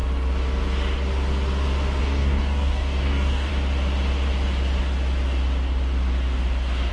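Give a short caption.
Steady low rumble of a vehicle's engine and road and wind noise while driving along a road.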